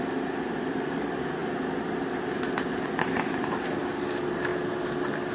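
A steady hum with a faint tone in it, with a few short crackles and clicks of glossy yearbook pages being turned between about two and a half and four and a half seconds in.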